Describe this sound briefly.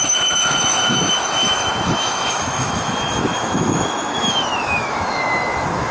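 Electric ducted fan of a HABU 32 RC jet (Tamjets TJ80SE fan driven by a Neu 1509 motor) whining high overhead in flight.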